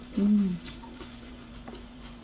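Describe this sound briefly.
A person eating a raw oyster.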